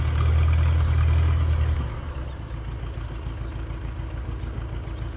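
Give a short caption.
Truck engine idling steadily.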